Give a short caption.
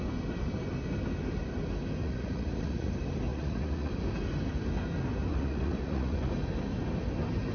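CSX coal train's hopper cars rolling steadily past on steel wheels.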